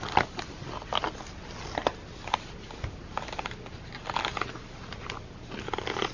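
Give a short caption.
A laptop being wiped down by hand with a cleaning wipe: irregular rubbing and scraping over the screen and keyboard, with a few sharp clicks.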